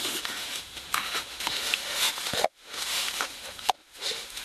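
Rustling and crackling of dry leaves and a wicker basket being handled, with many short clicks. The sound cuts out abruptly twice in the second half.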